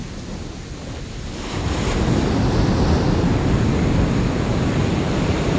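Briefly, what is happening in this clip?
Surf washing up a sandy beach.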